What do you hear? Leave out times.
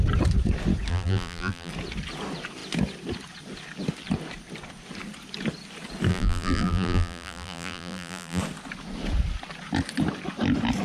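A sow and her three-week-old piglets grunting as they eat apples at close range, with irregular short crunching and chewing noises throughout and a few louder grunts.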